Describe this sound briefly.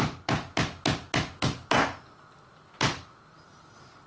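Meat mallet (tenderizer) pounding pieces of raw beef steak on a plastic cutting board, flattening the thick parts to an even thickness.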